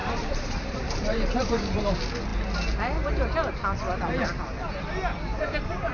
Many elderly people gathered in an area to play mahjong, Binaural recording, Zoom H6+ Soundman OKM II